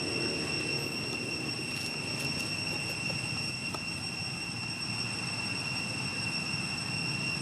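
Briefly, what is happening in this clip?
Steady outdoor background noise.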